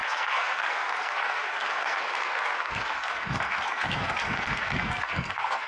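A large audience applauding, a dense patter of many hands clapping that slowly dies away near the end.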